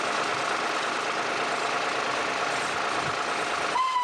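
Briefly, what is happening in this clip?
Vintage belt-driven farm machinery running, a steady dense mechanical hum with many high whining tones.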